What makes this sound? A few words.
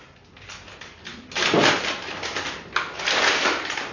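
plastic bag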